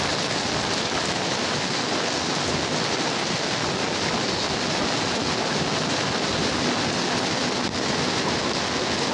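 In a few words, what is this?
rain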